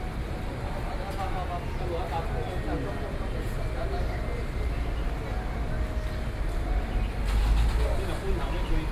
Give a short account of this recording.
The square next to the station, Taxi driver rest area, Garbage truck arrived, Zoom H4n+ Soundman OKM II